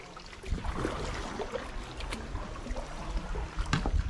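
Water splashing and dripping around a sea canoe as it is paddled, with scattered light knocks and a low rumble that starts about half a second in.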